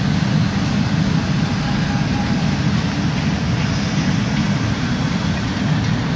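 Steady low rumbling background noise with a faint hiss above it, even and unchanging, with no distinct sounds standing out.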